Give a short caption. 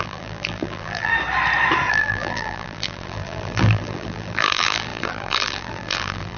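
Crunching and chewing of crispy fried chicken skin.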